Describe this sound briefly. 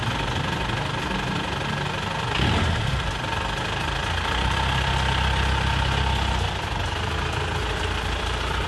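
Daihatsu Taft GT's Toyota 14B diesel engine running at idle.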